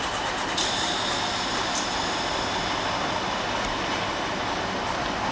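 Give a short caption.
Loud, steady machinery noise.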